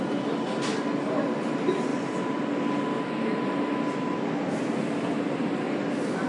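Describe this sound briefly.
Interior of an R143 subway car pulling out of an elevated station: a steady rumble of the wheels and running gear on the track.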